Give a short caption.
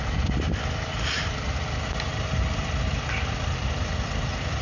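Low rumble of a vehicle engine running at low speed.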